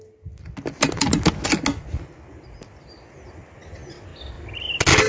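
A quick run of sharp metallic clicks about half a second in as a PCP air rifle's action is cycled to load the next pellet, then near the end a sharp air rifle shot that leaves a short ringing tone.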